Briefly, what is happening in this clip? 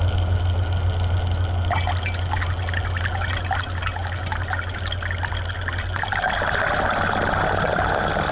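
HEIDON Three-One Motor benchtop stirrer spinning a propeller impeller in a glass beaker of water, the water churning and sloshing in a deep vortex.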